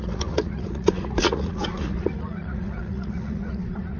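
Knife cutting through a small baitfish on a plastic cutting board: several sharp clicks and knocks in the first two seconds or so. A steady low motor hum runs underneath.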